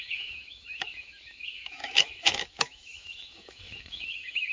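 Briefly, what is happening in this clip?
Birds calling in the tree canopy.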